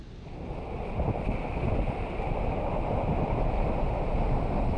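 Wind buffeting the microphone over rushing water, swelling about half a second in and staying loud, with a steady high whine underneath.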